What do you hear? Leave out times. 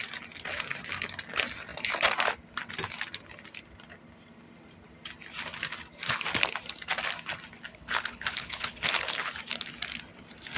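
Plastic courier mailer bag crinkling and rustling in irregular bursts as it is handled and opened by hand.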